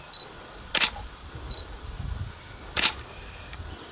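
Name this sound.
camera shutter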